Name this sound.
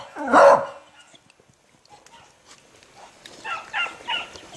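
dog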